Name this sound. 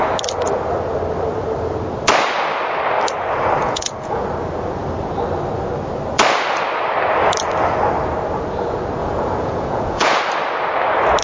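revolver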